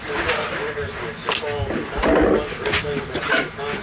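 A heavy thump about two seconds in and a sharp knock near the end, as the wooden mortar rack is shifted and handled on a carpeted floor, with a faint voice underneath.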